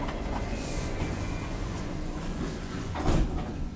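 Escalator running with a steady low hum and rumble, and a single louder knock about three seconds in.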